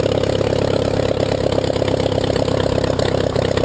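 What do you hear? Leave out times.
Rebuilt Walter Minor 4-III inverted four-cylinder air-cooled aircraft engine, 105 hp, running steadily on a test stand and turning a ground-adjustable aluminum propeller.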